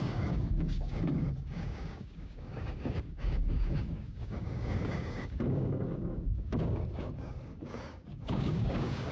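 A canoe being carried and moved down to the water, with irregular thumps and knocks from the hull over rustling and scraping. There is a louder thump near the end.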